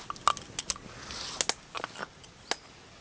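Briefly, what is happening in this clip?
Spice paste being ground on a flat stone slab with a stone roller (sil-batan).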